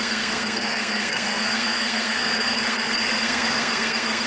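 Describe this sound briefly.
RCExplorer V4 tricopter's brushless motors and propellers heard from on board, a steady buzzing drone over a rushing noise.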